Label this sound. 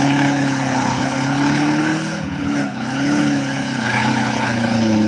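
car engine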